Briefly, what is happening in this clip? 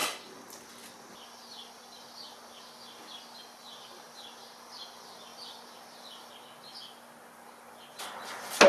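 A few knocks and clicks from tools being handled on a workbench.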